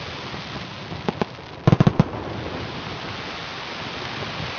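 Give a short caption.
Scarsella Fireworks' aerial fireworks bursting.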